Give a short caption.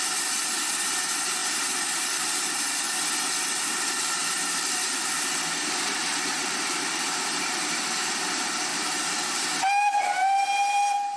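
GWR 57xx-class pannier tank locomotive No. 7714 standing with steam hissing steadily.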